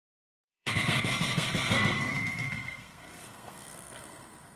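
A motor vehicle going past close by. It cuts in loud about a second in and fades away by about three seconds, leaving a steady quieter rush.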